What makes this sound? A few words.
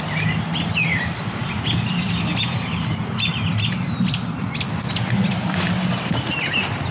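songbird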